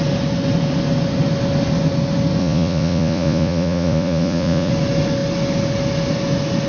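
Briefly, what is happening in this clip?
CO2 galvo laser cutting machine running while it cuts paper: a steady rushing machine noise under a constant mid-pitched hum.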